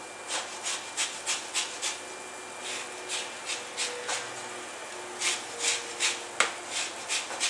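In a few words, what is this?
grater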